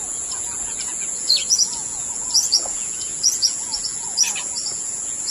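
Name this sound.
birds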